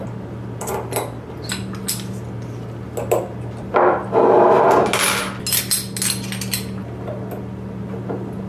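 Small metal clicks and taps of a hex key and M3 bolts being driven to fix stepper motors onto their mounting plates, with a louder clatter lasting about a second a little over three and a half seconds in.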